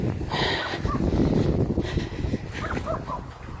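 Footsteps and phone-handling rustle while walking over dry grass and ground, with a few short faint animal chirps about a second in and again near the end.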